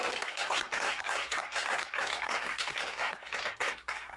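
Audience applauding, dense clapping that thins out to a few scattered claps near the end.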